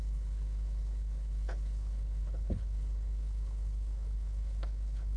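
Steady low electrical hum on a nest-box webcam's audio, with a few faint clicks and one soft knock about two and a half seconds in.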